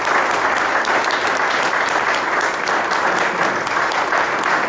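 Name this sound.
applause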